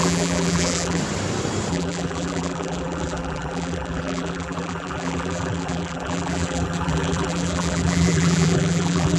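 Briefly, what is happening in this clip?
Road traffic.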